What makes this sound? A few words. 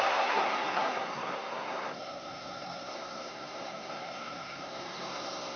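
model train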